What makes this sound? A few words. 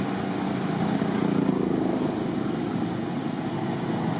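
vehicle engine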